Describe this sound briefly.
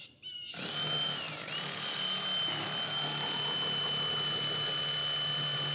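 Bubba electric fillet knife cutting crappie fillets.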